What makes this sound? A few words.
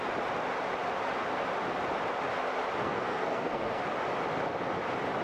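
train horn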